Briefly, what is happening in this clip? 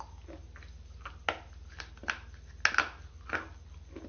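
Close-up crunching and chewing of a hard, dry red-and-black bar, bitten and chewed right at a lapel microphone. Irregular sharp crunches.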